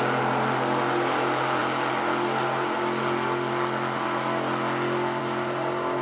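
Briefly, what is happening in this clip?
Monster truck engine making a full-throttle drag-strip run. A low rumble at the line.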